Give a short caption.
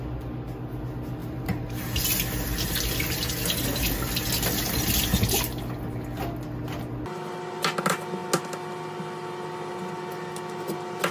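A kitchen knife chopping cucumber on a plastic cutting board: sharp, irregular knocks of the blade hitting the board, in quick runs.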